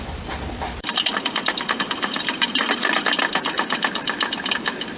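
Hand screwdriver driving a wood screw through the toolbox's wooden end board into the wooden dowel handle, to stop the handle from spinning. A quick, irregular run of small clicks starts about a second in.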